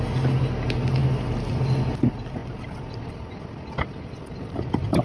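A steady low motor hum that stops about two seconds in, followed by a few light clicks and knocks.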